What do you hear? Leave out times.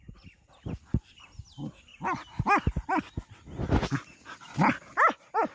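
Dogs barking in short clustered bursts while play-fighting, a Saint Bernard wrestling with a local dog.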